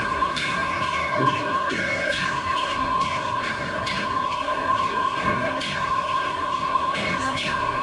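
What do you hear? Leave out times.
A steady drone of several held, whistle-like tones over a hiss, unchanging in level, with faint scattered clicks.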